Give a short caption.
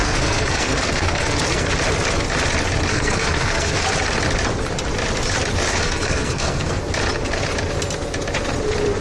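Steady road and tyre noise of a moving car heard from inside, with a steady hum underneath.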